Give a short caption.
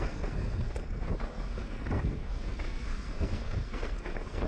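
Wind buffeting the camera microphone at speed on a mountain-bike descent, with the Santa Cruz Megatower's tyres rolling over dirt and the bike rattling and knocking over rough ground.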